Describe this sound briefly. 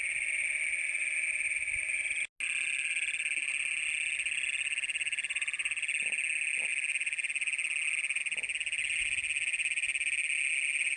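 Loud chorus of many Great Plains toads (Anaxyrus cognatus) calling together, their long trills overlapping into one steady, high drone.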